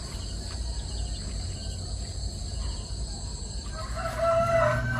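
Insects calling steadily in high, even tones. A rooster crows once near the end, about a second and a half long.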